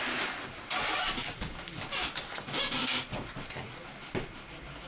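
Loose wooden chair being rocked back and forth by hand: wood rubbing and scraping at its loose joints in a few bursts, with a sharp click near the end. The joints are loose enough to need full tightening.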